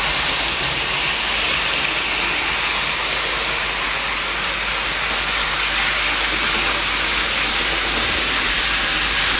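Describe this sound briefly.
N-gauge model trains running on the layout's track.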